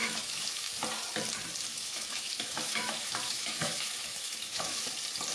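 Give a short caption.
Shallots, bay leaves, pandan and curry leaves frying in hot oil in a pressure-cooker pot: the tempering for a curry, sizzling steadily.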